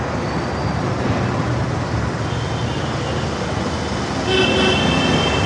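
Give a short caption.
Street traffic: a continuous roar of road noise.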